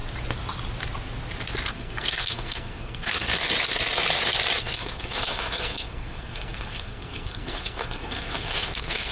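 A food wrapper or bag crinkling and rustling as it is handled. It comes as scattered crackles at first, turns into a dense rustle from about three to five and a half seconds in, then thins out to occasional crackles.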